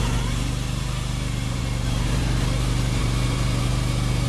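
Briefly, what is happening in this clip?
Hydraulic diamond chainsaw cutting concrete with water feed: a steady grinding of the chain through the concrete over a constant low hum.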